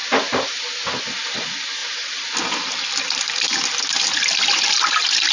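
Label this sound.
pouring milk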